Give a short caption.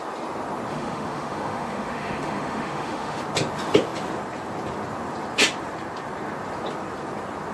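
A few short, sharp knocks and clinks of metal engine parts being handled on a V8 block during assembly.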